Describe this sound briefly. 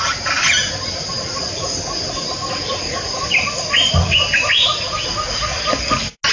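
Birds chirping in short, repeated bursts over a steady high insect drone and a fast, even train of short low pulses.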